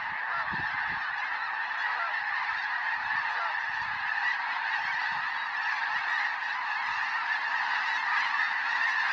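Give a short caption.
A huge flock of geese in flight honking in a dense, unbroken chorus of thousands of overlapping calls.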